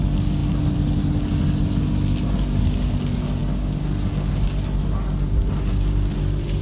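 MULTISPEED insulation blowing and vacuum machine sucking loose-fill insulation through its hose: a steady motor hum under a hissing rush of air and flakes drawn into the nozzle.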